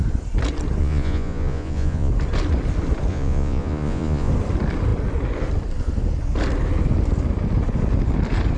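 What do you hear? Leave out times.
Heavy wind buffeting a helmet- or body-mounted action camera's microphone as a mountain bike rides fast down a dirt jump line, with tyre and bike rattle underneath and a few sharp knocks scattered through.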